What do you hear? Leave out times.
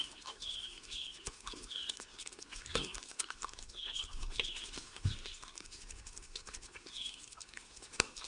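Bubblegum chewed close to a microphone: irregular wet smacking and clicking mouth sounds.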